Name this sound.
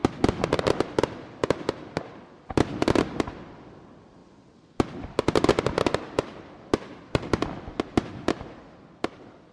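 fireworks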